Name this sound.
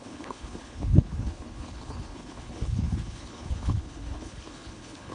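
thumps and birds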